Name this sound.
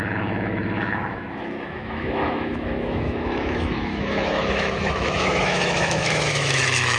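propeller aircraft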